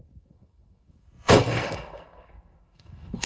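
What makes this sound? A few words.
rifle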